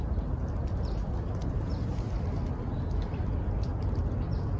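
A small bird chirping repeatedly, short falling notes about once a second. Beneath it is a steady low rumble of outdoor background noise.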